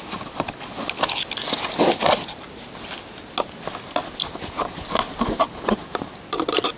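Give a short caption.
Hands handling a model locomotive's hard plastic display base and packaging: irregular clicks, taps and short scrapes.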